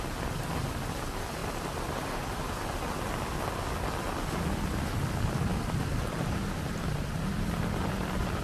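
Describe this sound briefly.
Heavy rain pouring down steadily.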